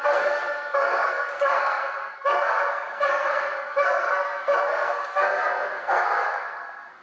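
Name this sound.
dog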